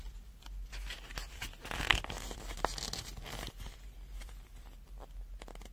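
Packaging being handled and unwrapped: crinkling and rustling with a few small clicks, busiest in the middle and easing off near the end.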